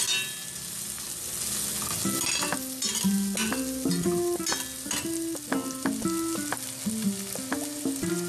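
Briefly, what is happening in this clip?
Ginger, garlic and onion frying in butter and olive oil in a stainless steel pan, sizzling steadily while a utensil stirs them with repeated clicks and scrapes against the metal.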